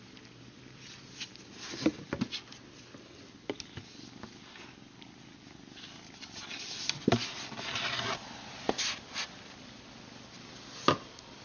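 Grey kitten purring steadily while grooming itself. Several sharp knocks come close by, the loudest about seven and ten and a half seconds in.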